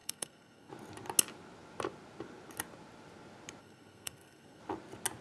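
Light metallic clicks and taps of steel tweezers and small lock pins against a brass euro-cylinder plug as pins are set into its holes. There are about nine irregular, sparse clicks.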